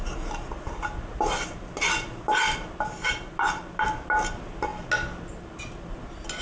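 Spatula knocking and scraping against a metal pan as sautéed vegetables are pushed out of it: a run of about ten sharp clinks, each with a brief metallic ring, then one more clink near the end.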